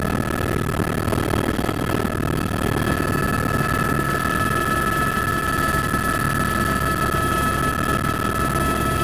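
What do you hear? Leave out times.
Helicopter turbine engine and rotor running steadily, heard from inside the cabin, with a steady high whine over the rotor noise.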